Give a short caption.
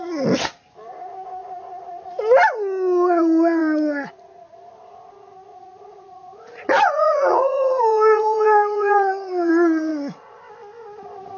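A dog howling.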